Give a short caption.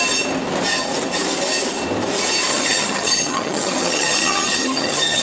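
Green first-generation diesel multiple unit running along the track, a steady rumble of wheels on rail with shifting high-pitched wheel squeal over it.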